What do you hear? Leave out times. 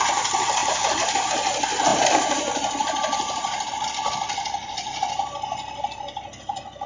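Reaper cutting wheat behind an Al Ghazi tractor.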